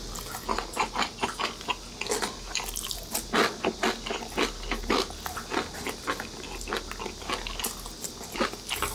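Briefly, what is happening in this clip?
Close-miked eating sounds: wet chewing and swallowing of food.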